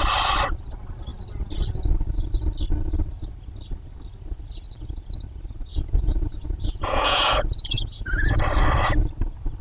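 Barn owl chicks giving rasping, hissing food-begging calls at the nest. There are three bursts of about half a second each: one at the start and two close together near the end. Faint high chirping runs underneath.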